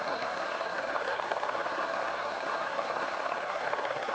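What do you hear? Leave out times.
Vertical milling machine running with an end mill cutting into the top of a metal block, hand-fed in a climb cut: a steady, dense mix of motor whine and cutting noise.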